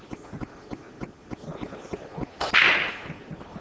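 Pool break shot: a sharp crack about two and a half seconds in as the cue ball smashes into the ten-ball rack, then the balls clicking and clattering as they scatter across the table.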